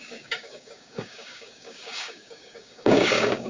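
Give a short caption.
Handling noise from a phone camera being moved and set up.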